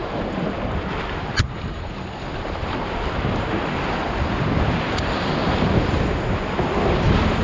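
Rushing whitewater of a spring-flooded river rapid, a dense steady roar that builds slowly louder, with wind buffeting the microphone. A single sharp knock about one and a half seconds in, and a fainter one a few seconds later.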